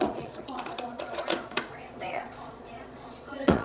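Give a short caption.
Ice cubes and a plastic blender cup knocking and clattering as they are handled on a kitchen counter.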